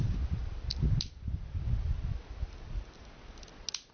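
A dry spruce stick scraped hard against the rough edge of a rock: a coarse rubbing for about the first second, broken by two sharp cracks of the wood. Then quieter handling, and one sharp snap near the end.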